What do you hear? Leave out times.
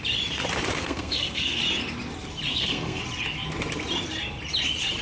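Pigeons' wings flapping again and again as the birds jostle and balance on a person's hands.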